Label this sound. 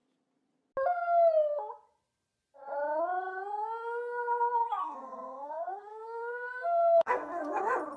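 dog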